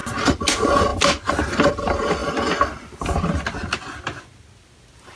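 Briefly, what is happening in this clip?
Clicking, knocking and rattling of a sewer inspection camera's reel and push cable being handled and fed out, in two bursts with a pause of near silence between them.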